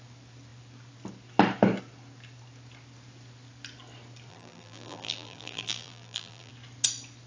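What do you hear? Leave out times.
A person eating chicken wings and fries: chewing, lip smacks and finger-licking clicks.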